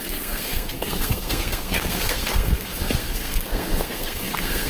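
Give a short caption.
Marin Larkspur bicycle's tyres rolling through mud and puddles, with an irregular low rumble of wind buffeting the action camera's bare built-in microphone and scattered knocks and rattles from the bike.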